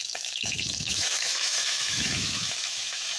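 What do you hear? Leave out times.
Tengra fish frying in hot oil in a kadai while being stirred with a spatula.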